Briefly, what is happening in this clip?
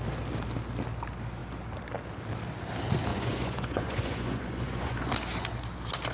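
Studio room tone: a low steady hum under faint hiss.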